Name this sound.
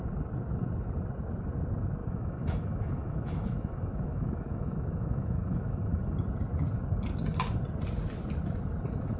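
dog chewing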